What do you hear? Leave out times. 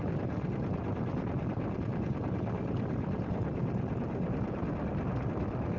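Outrigger fishing boat's engine running steadily under way.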